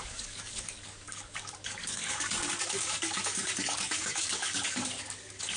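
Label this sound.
water filling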